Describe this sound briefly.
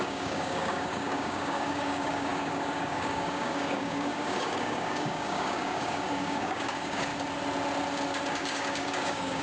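Tracked hydraulic excavator running: a loud, steady diesel engine drone.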